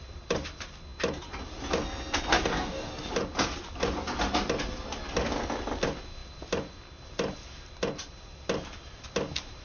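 Diesel air heater's fuel dosing pump ticking steadily, about three clicks every two seconds, as it pulses fuel in during the startup cycle while the glow plug heats. A louder humming stretch swells in the middle.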